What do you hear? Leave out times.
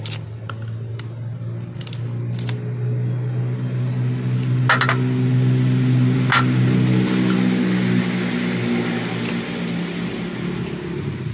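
Kitchen knife cutting and splitting fresh bamboo shoots: a run of crisp snaps, cracks and tearing as the stalks are slit and the sheaths pulled away.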